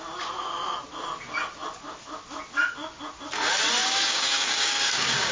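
Battery drill motor driving the automatic coop door, starting a little over halfway through and running steadily for about two and a half seconds, then slowing with a falling whine and stopping as the door comes down to its bottom switch. Before it, short repeated calls from the poultry.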